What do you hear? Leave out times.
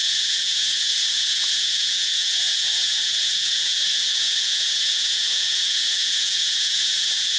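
Continuous insect chorus: an even, high-pitched drone that keeps one level without pause.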